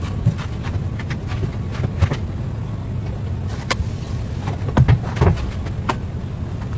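Light taps and knocks of crepe wrappers and an electric crepe maker being handled on a wooden board, with a louder cluster of knocks a little over four and a half seconds in.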